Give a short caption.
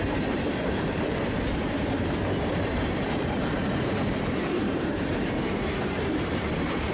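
Freight train's covered hopper cars rolling past close by: a steady, loud rumble of steel wheels on the rails.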